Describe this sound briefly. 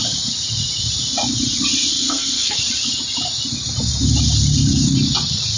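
Heavy rain beating on a small passenger vehicle's roof and windows: a steady hiss with a low rumble beneath.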